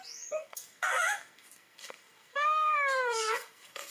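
Lutino Indian ringneck parakeet calling: a few short chirps, then a loud wavering squawk about a second in, then a long high-pitched drawn-out call that rises and falls near the end.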